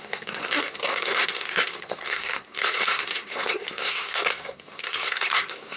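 Latex modelling balloons being twisted and squeezed by hand, their skins rubbing against each other and against the fingers in irregular bursts.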